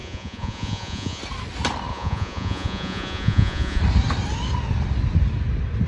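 Mini RC toy car driving across a stone floor, its small electric motor whining faintly and wavering in pitch as it speeds up and turns, over a low rumble. A single sharp click comes about two seconds in.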